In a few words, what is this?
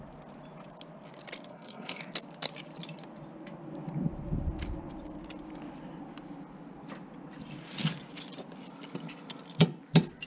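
hammer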